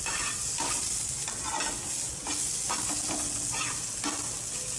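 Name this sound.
frying pan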